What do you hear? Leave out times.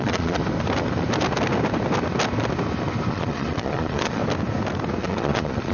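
Twin Yamaha 85 hp two-stroke outboard motors running at speed, with the wake rushing and heavy wind buffeting on the microphone.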